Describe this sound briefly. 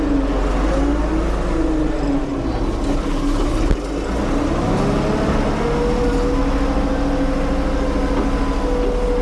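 1975 Ford 550 backhoe's diesel engine running hard, its pitch dipping and rising several times as the loader works to lift a heavy load.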